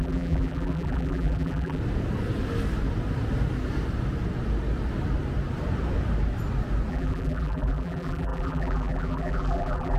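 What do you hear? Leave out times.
Steady rumble of city street traffic.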